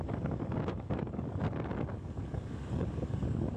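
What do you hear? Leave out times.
Wind rushing over the microphone on a moving motorcycle, with the motorcycle's engine running steadily underneath.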